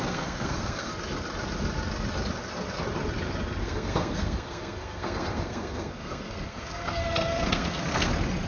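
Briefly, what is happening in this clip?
Diesel tractor engines running, from a Mahindra Yuvo and a Sonalika tractor each hitched to a trolley.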